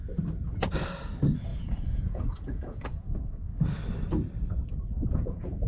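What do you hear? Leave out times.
Wind rumbling on the microphone, with scattered knocks and clicks on the deck of a small boat.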